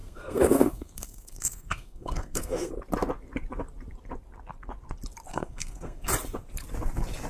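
Close-miked eating of raw red shrimp: wet smacking, biting and chewing with many sharp clicks, loudest about half a second in and again near the end.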